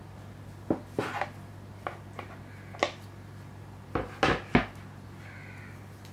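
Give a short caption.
Gloved hands handling an acrylic art panel and its clear acrylic stand.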